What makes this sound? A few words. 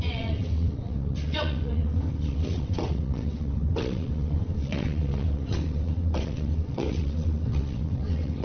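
martial arts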